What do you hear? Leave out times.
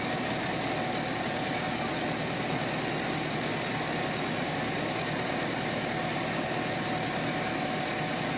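Small engine of an open motor rickshaw running steadily as it drives through a flooded street.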